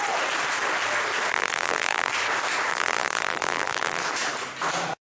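Audience applauding, cutting off abruptly near the end.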